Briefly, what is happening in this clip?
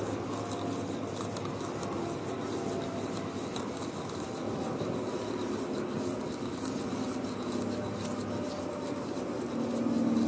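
Drill boring into a timber with a large auger bit to clear out a mortise: a steady drone with the scraping of wood chips being cut.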